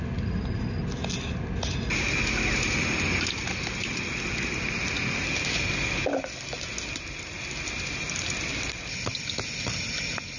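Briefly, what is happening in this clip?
Stone pestle striking and grinding shallots and garlic in a stone mortar (cobek and ulekan).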